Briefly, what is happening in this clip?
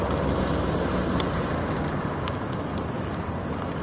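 Steady road and engine noise of a car being driven.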